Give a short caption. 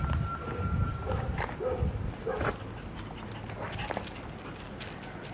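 Cricket chirping in a steady run of short, high, evenly spaced pulses.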